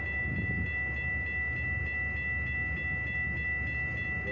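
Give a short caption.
A Metra commuter train approaching a grade crossing sounds its horn in several blasts, the later ones louder and running together.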